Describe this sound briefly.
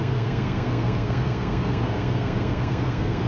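Air Tractor 802 crop-spraying plane's Pratt & Whitney PT6A turboprop engine and propeller running steadily, heard inside the cockpit as a constant low drone with a few steady tones above it.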